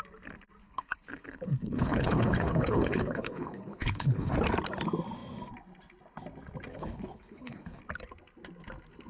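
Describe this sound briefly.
Scuba diver breathing through a regulator underwater: three long bursts of exhaled bubbles gurgling loudly, with quieter hiss and clicks between them.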